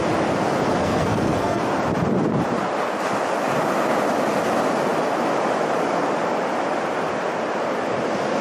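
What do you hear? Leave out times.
Small ocean waves breaking on the beach and washing up the shore in a steady rush of surf.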